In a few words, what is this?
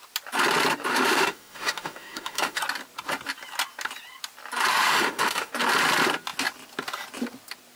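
sewing machine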